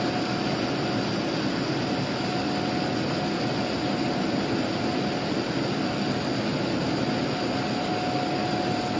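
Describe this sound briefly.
Steady noise of a Boeing 787-9's jet engines and rushing air heard inside the cabin, with a faint steady hum that drops out now and then.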